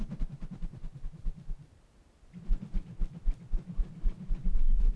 Sound effects > Natural elements and explosions
Subject : Circling a stick in the air over the microphone. After a recording Whoosh session. Date YMD : 2025 04 Location : Indoor Gergueil France. Hardware : Tascam FR-AV2, Rode NT5 Weather : Processing : Trimmed and Normalized in Audacity.